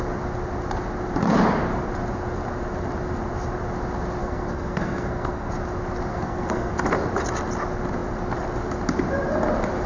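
Bodies of aikido practitioners hitting a wrestling mat as they are thrown and take breakfalls. One heavy slap-thud about one and a half seconds in, then lighter knocks and footfalls on the mat, over a steady hum in a large echoing gym.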